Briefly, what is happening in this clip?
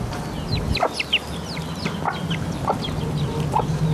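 Chickens clucking.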